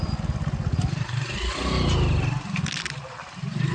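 Small motorcycle engine running as the bike is ridden along a dirt trail, swelling louder with the throttle about two seconds in and again near the end, with a brief clatter just before the three-second mark.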